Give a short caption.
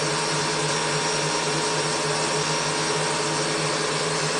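Electric stand mixer running steadily at high speed, a constant motor whine with a few fixed hum tones, whipping fruit purée with egg white for marshmallow.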